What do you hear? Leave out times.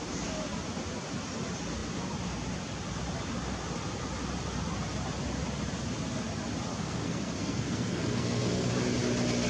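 Steady rushing outdoor background noise.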